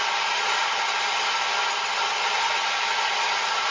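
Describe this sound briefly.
Spray-paint booth running with a steady rushing from its exhaust fan and the hiss of an aerosol spray can.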